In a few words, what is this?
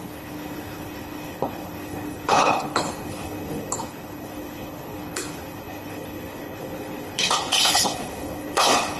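utensil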